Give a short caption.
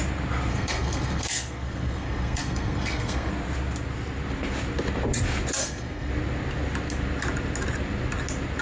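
Steel exhaust springs being stretched and hooked onto a snowmobile's exhaust pipe with a spring-puller tool: scattered sharp metal clicks and clinks.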